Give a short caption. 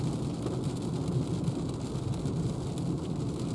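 Rain falling on the roof and windscreen of a Renault Zoe electric car, heard inside the cabin over a steady low rumble of tyres on the wet road, with no engine sound.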